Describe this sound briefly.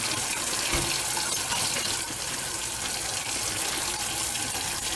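Kitchen faucet running steadily into a stainless steel sink.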